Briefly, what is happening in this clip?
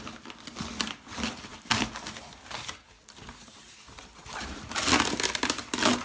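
Corrugated cardboard shipping carton being torn open by hand: irregular bursts of ripping, crinkling and scraping cardboard.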